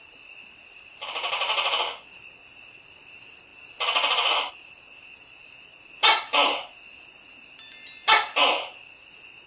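Tokay gecko calling in a series. First come two buzzy calls, each about a second long. Then come two sharp two-note 'to-kay' calls about two seconds apart, over a steady high insect-like tone.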